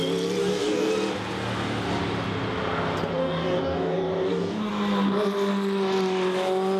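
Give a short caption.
Turbocharged race car engines at full throttle as cars pass. The pitch climbs through each gear and drops sharply at each upshift, several times over.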